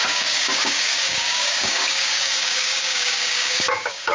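Tap water pouring into a hot frying pan, a steady hiss of running water and sizzling steam. A few sharp knocks come near the end.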